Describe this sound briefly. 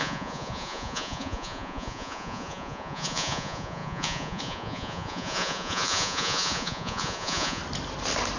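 Close-miked eating sounds: a person chewing mouthfuls of beef noodle soup.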